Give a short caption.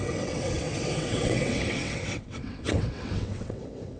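Utility knife blade drawn along a metal straightedge through foam centred board.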